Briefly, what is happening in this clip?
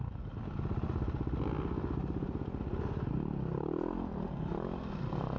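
KTM enduro dirt bike's engine running under way, the revs rising and falling as the rider works the throttle over rough, grassy ground, with a few sharp knocks from the bike.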